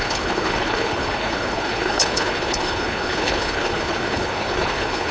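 Portable camping stove burner running steadily under a frying pan of takoyaki, with a few sharp clicks of the pan and utensils, the loudest a little over one and a half seconds in.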